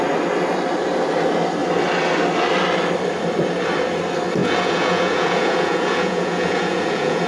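Canister gas torch burning with a steady hiss as it heats molten lead in a ladle, the hiss swelling for a moment about two and a half seconds in. A single sharp knock about four and a half seconds in.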